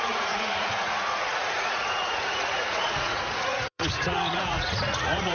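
Steady crowd noise in a basketball arena during live play, broken by a brief dropout about three and a half seconds in where the footage is cut. After the cut, a commentator's voice comes back over the crowd, with some sharp knocks of the ball and shoes on the court.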